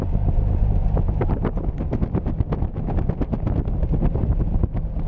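Engine and propeller of a light single-engine plane running, a steady low drone heard inside the cabin, with wind buffeting the microphone.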